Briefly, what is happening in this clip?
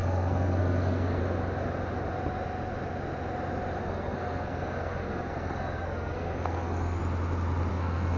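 Scania 143-450's V8 diesel engine running steadily at road speed, heard from inside the cab.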